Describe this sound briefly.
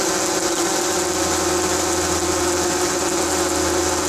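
Tree bumblebees fanning their wings at the entrance of a nest box, a steady, even buzzing drone: ventilating the nest to cool it in the heat.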